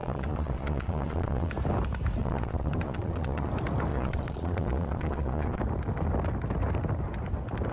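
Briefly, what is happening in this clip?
A horse's hooves clip-clopping rapidly on an asphalt road as the mare moves at a quick gait under a rider, with wind rumbling on the microphone.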